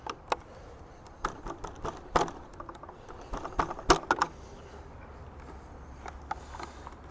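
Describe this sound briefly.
Irregular small clicks, knocks and rattles of hands handling the plastic front panel, wires and screws of an opened wall-mounted EV charger.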